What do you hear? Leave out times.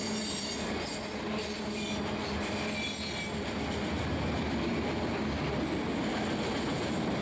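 Freight train of autorack cars rolling past close by, a loud, steady rumble of steel wheels on the rails.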